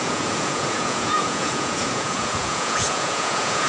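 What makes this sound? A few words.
noise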